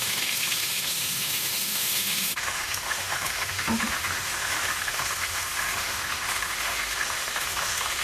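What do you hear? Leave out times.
Marinated chicken pieces frying in hot oil in a pan: a steady sizzle with fine crackling.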